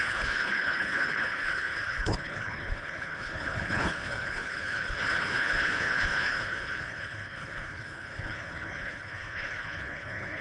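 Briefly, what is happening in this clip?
Wind and water rushing past a windsurfer's rig-mounted camera as the board skims over choppy water, with a few sharp knocks from the board hitting the chop.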